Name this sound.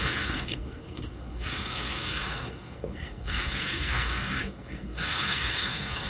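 breathing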